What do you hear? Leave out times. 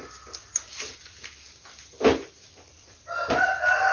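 A rooster crowing off in the background.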